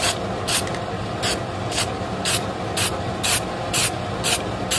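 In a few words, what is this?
spray paint can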